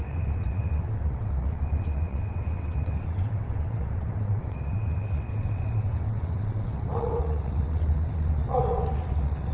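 A steady low rumble with two short animal calls, about a second and a half apart, in the second half.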